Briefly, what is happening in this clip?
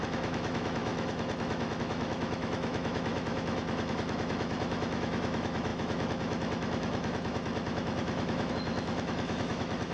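Heavy demolition excavators running.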